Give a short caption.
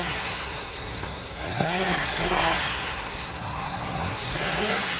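Insects droning steadily at a high pitch.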